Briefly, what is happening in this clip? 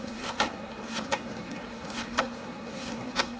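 Knife chopping green onions on a cutting board.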